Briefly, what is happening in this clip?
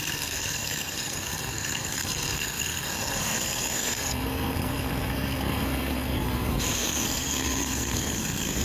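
Steady hum and whine of the small electric motors driving a homemade radio-controlled crane truck and an RC excavator. It breaks off briefly a few times.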